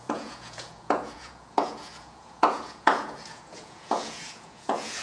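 Chalk knocking and scraping on a blackboard as a square is drawn: seven sharp strokes, each fading quickly.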